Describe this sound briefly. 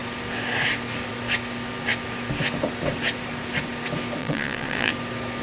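Sharpie marker tip scratching across paper in quick short strokes, with a few longer drawn lines, over a steady low hum.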